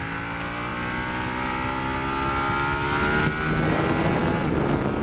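Sport motorcycle engine pulling hard in gear, its pitch rising steadily as the bike accelerates. There is a short break a little over halfway through, then the engine pulls on, with wind rush growing louder.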